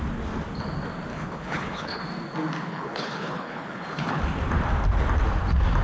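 Table tennis ball clicking in a sports hall: a few sparse sharp clicks, then a rally starts about four and a half seconds in, with the ball struck back and forth over louder low thudding of footwork.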